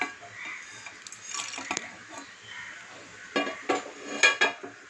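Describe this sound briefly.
Metal clatter of a frying pan being handled and tipped over a stainless steel mixer-grinder jar as roasted cloves go in.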